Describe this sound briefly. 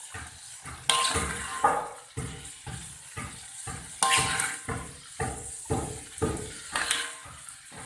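Hot oil sizzling in a wok as fried red chillies, shallots and garlic drain on a perforated metal skimmer.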